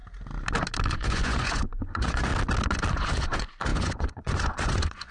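Loud rubbing and scraping on the camera's microphone as the camera is handled and swung around, in rough noisy stretches that cut off abruptly a few times.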